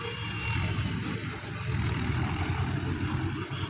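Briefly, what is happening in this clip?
Tractor diesel engines running steadily as they pull round balers.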